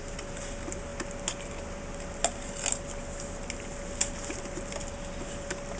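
Sparse light clicks and ticks, a few sharper ones around the middle, over a faint steady hum.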